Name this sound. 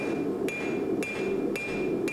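anvil hammering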